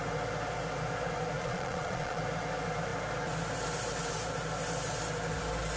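A spray booth's extractor fan running with a steady drone; from about halfway an airbrush sprays paint in several short hissing bursts.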